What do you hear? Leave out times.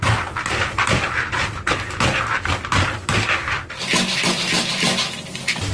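Fried peanuts being stirred and tossed with a metal slotted turner in a plastic basin: a steady, irregular clatter of rattling nuts and metal scraping, as seasoning is mixed into the freshly fried peanuts.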